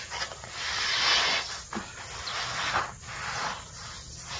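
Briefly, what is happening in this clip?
Harvested unhusked rice being swept and spread by hand on the ground for sun-drying.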